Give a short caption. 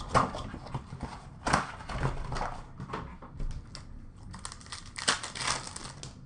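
A cardboard hobby box of Upper Deck hockey cards being torn open by hand, with the wrapped packs crinkling as they are pulled out and stacked, in irregular bursts of tearing and rustling with a few soft thumps.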